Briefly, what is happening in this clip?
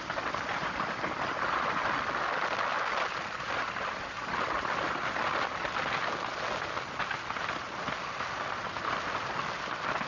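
Wind rushing and crackling over the phone microphone while riding a motor scooter at road speed, with the scooter's own running and road noise mixed in underneath.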